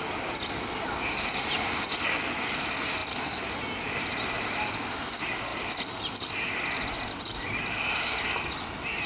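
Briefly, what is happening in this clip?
White stork chicks giving drawn-out, bleating begging calls as they are fed on the nest, mostly in the first two-thirds.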